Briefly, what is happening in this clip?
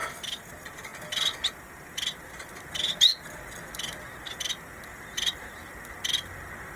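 Caged society finches (Bengalese finches) making short, high chirping calls, many of them at uneven intervals, one calling over another.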